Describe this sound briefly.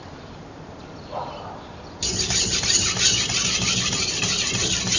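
Steel kitchen knife blade being sharpened by hand on a wet waterstone: quick back-and-forth strokes of steel scraping across the stone.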